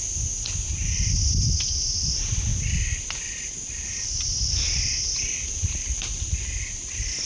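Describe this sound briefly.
Insects trilling steadily and high-pitched.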